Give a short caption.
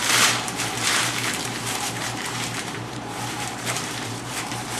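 Sheet of newspaper being crumpled and squeezed by hand into a ball, a crackling crinkle.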